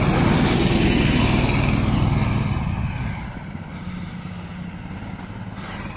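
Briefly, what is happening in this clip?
Motorised towing dog (motosobaka), a small tracked snow tractor, running as it drives toward and past.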